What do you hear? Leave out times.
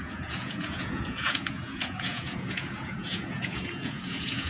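Dry corn husks being torn and peeled off the ears by hand, giving irregular crackling and tearing snaps.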